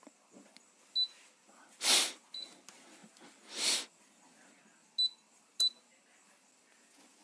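Hot-air rework station being set to 100 degrees: four short button clicks, each with a brief high beep, and two short hissing bursts in between.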